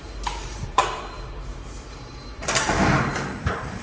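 An apartment-building elevator being used: two short clicks in the first second, from the call button and door, then about a second of noise near the end as the elevator door opens and someone steps into the cab.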